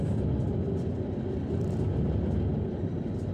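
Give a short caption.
Scania K230UB bus's five-cylinder Scania DC9-16-230 engine, driving through a ZF 6HP504C automatic gearbox, heard from on board.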